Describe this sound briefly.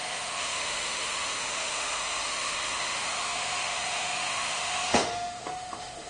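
Mechanical flywheel punch press running, its motor and flywheel giving a steady whir with a constant whine.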